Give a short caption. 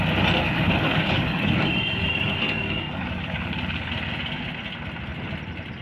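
Tractor's diesel engine running under load while its hydraulic tipping trailer dumps soil.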